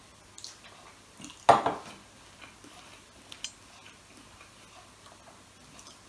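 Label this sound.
glass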